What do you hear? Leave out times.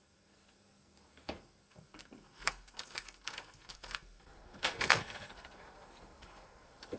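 Clicks, knocks and rattles of a white uPVC front door being opened, shut and locked by hand, with keys jangling.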